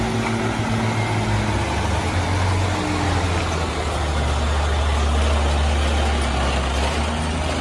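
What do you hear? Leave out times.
Scania heavy truck's diesel engine running at low revs while the rig manoeuvres slowly.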